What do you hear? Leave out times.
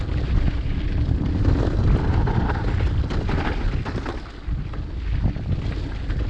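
Wind buffeting the microphone over the steady rumble of a mountain bike's tyres rolling fast down a dirt singletrack trail.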